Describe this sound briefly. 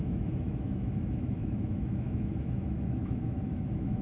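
Steady, loud low rumble of a Boeing 767-300ER's jet engines and airflow, heard inside the cabin at a window seat beside the wing engine.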